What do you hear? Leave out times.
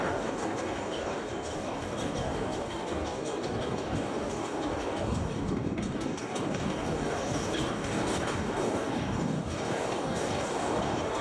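Freight train of tank cars rolling past at close range, steel wheels running on the rails in a steady rumble.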